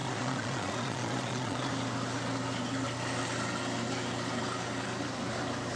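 Sodick FS-A3B CNC sinker EDM burning, its electrode sparking under the dielectric fluid in the work tank: a steady electrical hum under a dense, even hiss.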